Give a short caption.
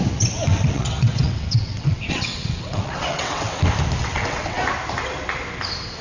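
A basketball dribbled on a hardwood gym floor.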